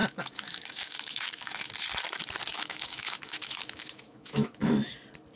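Foil wrapper of an Upper Deck hockey card pack crinkling and crackling as it is torn open by hand and the cards are pulled out, the crackle thickest in the middle and dying away near the end.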